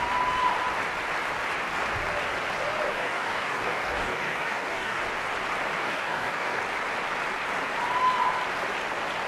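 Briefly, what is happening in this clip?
Concert hall audience applauding steadily.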